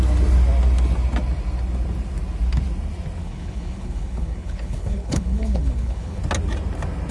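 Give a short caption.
Scattered light clicks and small metallic rattles from hands and tools working on the bared steering column of a Daewoo Nexia, over a low rumble that comes and goes.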